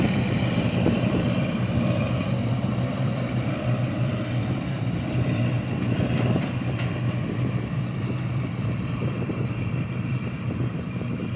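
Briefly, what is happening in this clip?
A 1988-model combine harvester's diesel engine and threshing machinery running steadily while it cuts standing grain, growing slowly fainter as it moves away.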